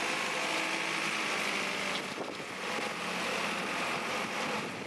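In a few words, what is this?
backhoe loader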